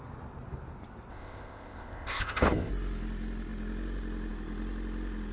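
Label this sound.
motorcycle engine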